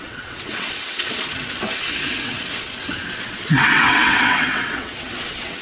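Rice and beaten egg sizzling in a hot wok while being stirred with a wooden spoon. There is a louder stretch about three and a half seconds in.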